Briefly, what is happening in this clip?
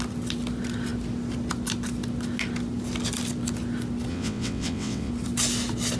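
Paper and small craft tools being handled: light paper rustling and a scatter of small sharp clicks.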